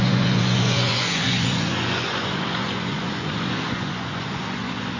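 A loud, steady engine drone made of several even tones, dropping slightly in pitch about a second in.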